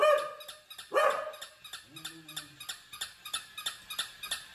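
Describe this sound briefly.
Short dog barks in clusters of one to three.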